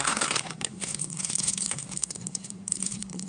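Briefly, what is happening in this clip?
Plastic packaging crinkling and rustling in irregular bursts as stationery is handled, over a steady low hum.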